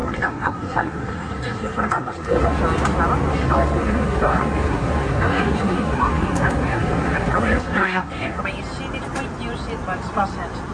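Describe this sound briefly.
Airliner cabin noise in flight: the steady roar of an Airbus A320's engines and airflow.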